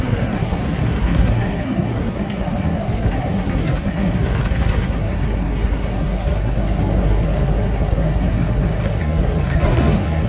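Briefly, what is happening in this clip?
Scania OmniCity bus heard from inside the passenger saloon while driving: a steady low diesel engine drone.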